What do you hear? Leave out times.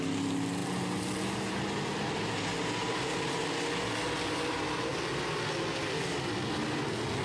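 Several dirt modified race cars' V8 engines running hard around the track, their pitches rising and falling as they accelerate, lift and pass.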